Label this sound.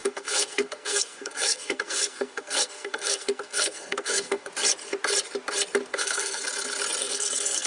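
knife sharpener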